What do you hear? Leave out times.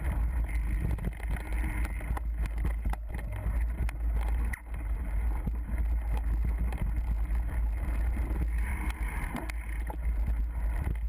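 Mountain bike riding fast over a bumpy dirt trail, heard through a bike-mounted camera: a loud, continuous low rumble of wind and vibration on the microphone, with many short rattles and knocks from the bumps.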